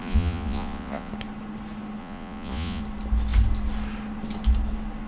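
A few scattered clicks of a computer mouse as lines are selected and dragged, with low rumbling bumps in between and a faint steady hum.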